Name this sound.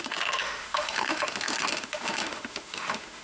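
lawnmower wheel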